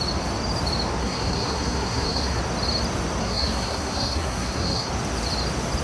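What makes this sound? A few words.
cricket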